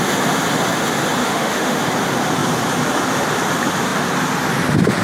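Steady rushing splash of an SUV driving through floodwater on a street, its wheels throwing up spray. A few low thumps on the microphone near the end.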